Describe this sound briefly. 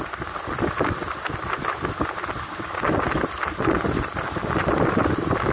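Car rolling slowly along a gravel road, its tyres crunching and popping on the stones, with wind buffeting the microphone at the open window.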